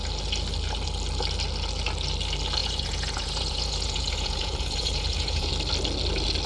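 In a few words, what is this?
frying oil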